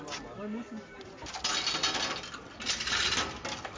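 Heavy steel chain rattling and clinking as it is hauled by hand through a metal guide on a hand-pulled river ferry, in two bursts, the first about one and a half seconds in and a shorter one about three seconds in.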